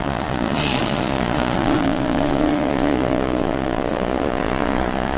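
Small narrow-gauge steam locomotive rolling slowly along the track, mixed with cars passing on the road beside it. A short hiss comes about half a second in.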